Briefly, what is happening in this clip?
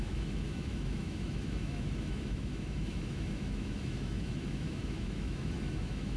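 Steady cabin noise inside a Boeing 737-700 on approach: its CFM56-7B jet engines and the airflow over the fuselage, heard as an even low rumble with a faint steady whine above it.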